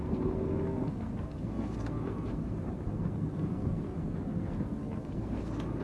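Fiat Fiorino van driving slowly on an unpaved sand-and-gravel road, heard from inside the cabin: a steady low rumble of engine and tyres.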